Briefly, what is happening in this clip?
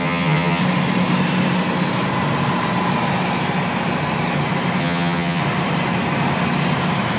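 Piper Warrior III's four-cylinder Lycoming engine and propeller droning steadily, heard inside the cockpit, with a steady rush of airflow over it.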